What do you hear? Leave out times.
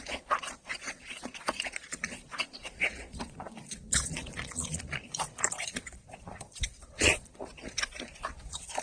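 Close-miked chewing of food: irregular crisp crunches and wet mouth sounds, bite after bite.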